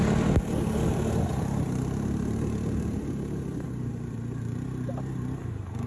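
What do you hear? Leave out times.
Quad (ATV) engine running under throttle as it drives through a shallow creek, with water splashing and spraying.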